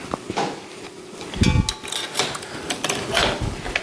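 Light scattered clicks and metallic clinks of a stand mixer's attachments being changed: the wire whisk pulled off the head and another beater pushed onto the drive. A small cluster of clinks with a brief metallic ring comes about two seconds in.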